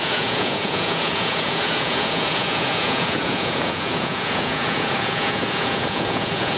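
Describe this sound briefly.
Laverda M310MCS combine harvester running steadily under load while harvesting barley: engine and threshing machinery, with wind buffeting the microphone.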